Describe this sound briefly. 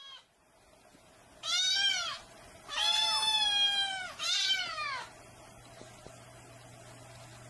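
Kittens meowing over and over.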